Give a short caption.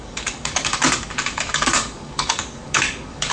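Computer keyboard being typed on.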